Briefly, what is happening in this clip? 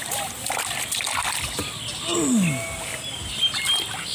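Shallow muddy water splashing and sloshing in short irregular bursts as a bamboo-slat fish trap is worked and lifted out of a rice-paddy puddle.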